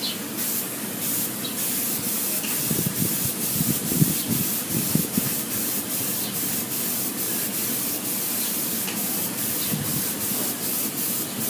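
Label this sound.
airbrush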